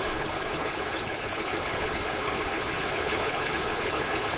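A large homemade variable-pitch boat propeller spinning steadily in open air on a test stand: a constant mechanical running hum from the shaft and drive, mixed with the rush of air off the blades.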